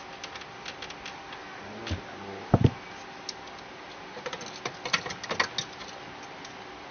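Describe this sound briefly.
Scattered clicks and knocks of plastic and metal parts being handled on the gear drive assembly of an opened HP 5200 A3 printer.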